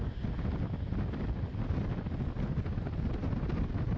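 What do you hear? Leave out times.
Steady rush of a locomotive-hauled intercity passenger train running at speed, with wind buffeting the microphone over the low rumble of the wheels on the rails.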